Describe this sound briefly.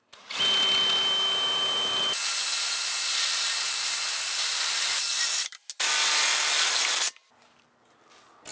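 DeWalt XR cordless drill boring a bolt hole through a steel mounting bracket into the planer's base.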